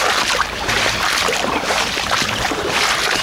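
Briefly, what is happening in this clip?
Dense, irregular rustling and swishing of tall grass and brush as someone walks and pushes through it.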